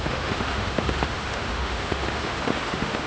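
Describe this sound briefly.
Steady rain falling, with many single drops ticking sharply among the wash of rain noise.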